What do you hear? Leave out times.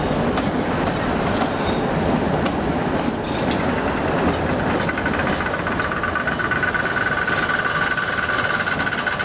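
Romanian Class 60 (060-DA) diesel-electric locomotive running under power at low shunting speed, its engine droning steadily.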